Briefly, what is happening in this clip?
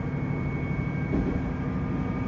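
Tosa Kuroshio Railway 8000 series diesel railcar under way, its diesel engine droning steadily with a thin high whine over the first two-thirds. A few short knocks from the track come through.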